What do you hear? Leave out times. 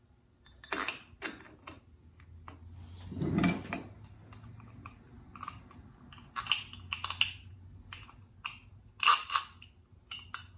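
Small metal and plastic chainsaw parts clicking and clinking against each other and a metal workbench as they are handled and fitted by hand.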